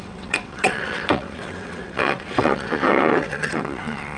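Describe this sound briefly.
Steel snap ring being worked into its groove on a 700R4 transmission's one-way roller clutch assembly: a series of irregular sharp metal clicks and ticks.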